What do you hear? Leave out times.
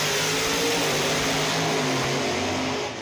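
Two drag racing cars, among them the silver Chevrolet Lumina, launching and running at full throttle down the strip.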